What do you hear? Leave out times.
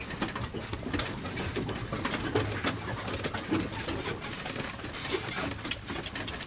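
Hooves of a Postier Breton draught horse clopping on the road while the horse-drawn wagon rattles and rumbles along, with sharp irregular knocks throughout. Birds call in the background.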